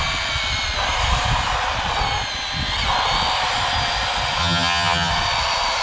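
Electric motors of radio-controlled construction models whining together at several steady pitches, with small dips and glides as they load up, over a low rumble.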